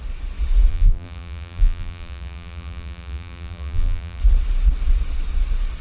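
Wind rumbling on the microphone, with irregular soft thumps from footsteps and camera knocks while walking along an overgrown rocky path; the sharpest thump comes about half a second in.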